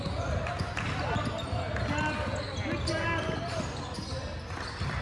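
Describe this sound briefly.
Basketball game sounds in a gymnasium: a basketball being dribbled on the hardwood floor, sneakers squeaking, and players and spectators calling out, all echoing in the hall.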